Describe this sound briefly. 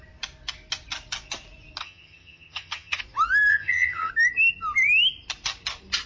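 White-rumped shama singing: loud warbling phrases with gliding whistled notes, broken up by quick runs of harsh clicking rattles, the 'kretekan' call. The bursts come in several spells with short pauses between them.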